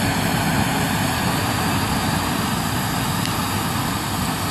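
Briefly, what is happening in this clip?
Homemade smoke grenade burning, with a steady rushing hiss as flame and smoke jet out of it.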